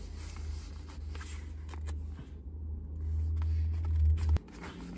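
A low rumble that builds and then cuts off suddenly with a click about four and a half seconds in, over faint clicks and rustles of cardboard being handled as a trade-in box is pressed shut and sealed with its tape strip.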